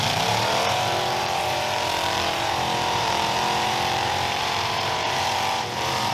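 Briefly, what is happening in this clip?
Several full-size demolition derby cars' engines revving hard and unevenly, their pitch climbing and falling over and over as the cars back up and charge. Sudden crunching hits of metal on metal come as the cars ram each other, several close together early on and more later.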